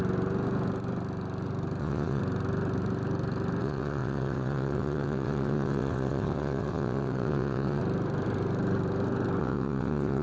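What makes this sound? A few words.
lawn mower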